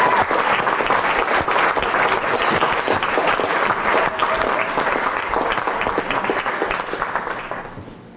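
Audience applauding, a dense patter of many hands clapping that dies away about seven and a half seconds in.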